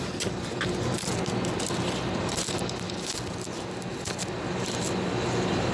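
Scattered light clicks and scrapes at irregular intervals over a steady low hum.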